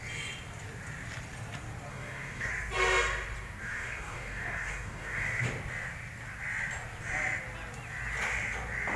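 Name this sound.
bird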